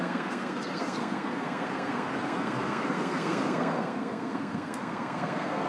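Road traffic going by: a steady haze of tyre and engine noise that swells as a car passes, about three and a half seconds in.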